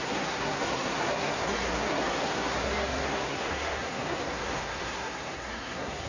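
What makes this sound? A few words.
noise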